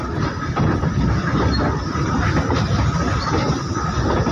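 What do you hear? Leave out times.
Coal goods train's open wagons rolling past close by: a steady rumble of steel wheels on rail, broken by many short clacks over rail joints, with a steady high-pitched wheel squeal running over it.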